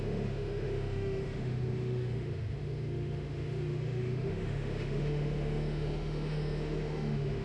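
Polaris RZR side-by-side's engine running steadily under light throttle, its note rising and falling a little as it drives a rocky trail.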